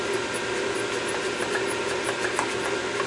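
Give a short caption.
Hand-cleaning a removed EGR valve over an aluminium pan with a small tool.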